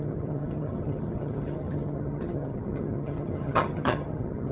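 Metal rotisserie basket and spit being seated into a George Foreman rotisserie grill: a few light clicks, then two sharp metallic clacks close together about a second before the end. A steady low hum runs underneath.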